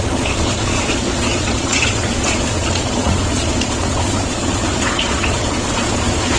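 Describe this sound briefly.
Chicken karahi gravy simmering in a wok: a steady hiss with scattered small pops and bubbles.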